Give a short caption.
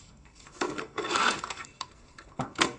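Hands handling charger cables, connectors and a plastic battery charger box.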